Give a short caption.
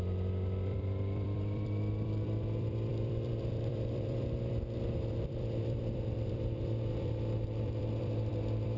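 Yamaha R6 sportbike's inline-four engine running at cruising speed, its pitch rising and falling slowly with the throttle.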